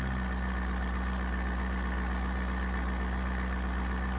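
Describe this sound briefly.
2004 Corvette Z06's LS6 V8 starting through a Borla S-Type axle-back exhaust.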